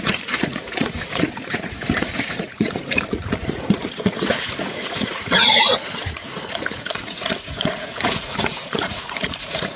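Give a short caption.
Pigs eating wet mash from bowls: continuous irregular smacking, slurping and chomping.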